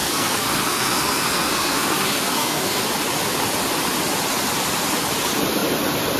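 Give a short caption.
A waterfall cascades down a rock face into a shallow stream, making a steady rush of water.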